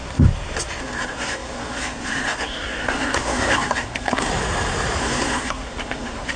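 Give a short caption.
Handling noise in a truck cab: scattered light clicks and scraping.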